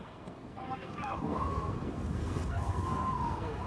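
Wind buffeting the microphone with a heavy low rumble, over distant shouting from players and spectators at a soccer match, including one long drawn-out call.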